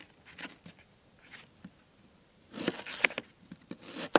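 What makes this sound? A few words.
plastic bag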